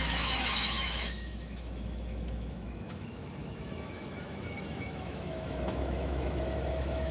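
Amtrak Piedmont passenger train crawling past at low speed. A loud hiss cuts off about a second in, then faint thin squeals come from the wheels. About five and a half seconds in, the diesel locomotive's steady hum and low rumble come in as it draws level.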